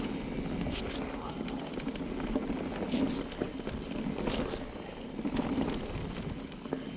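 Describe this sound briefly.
Trek Fuel EX 9.8 29 full-suspension mountain bike ridden down a wet trail: a steady rush of tyre and wind noise, with frequent clicks and knocks from the bike rattling over rough ground.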